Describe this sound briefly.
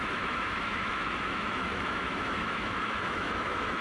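Honda CRF250L's single-cylinder four-stroke engine running at a steady cruising speed, mixed with steady wind and road noise and a constant high hum.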